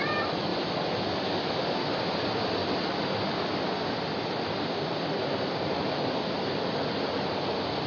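Artificial waterfall's falling water rushing loudly and steadily, heard from close beneath the falls.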